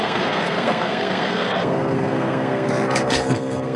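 Ercoupe light plane's propeller engine running. At first it is a rushing noise, then about halfway in it settles into a steady drone with a clear low pitch.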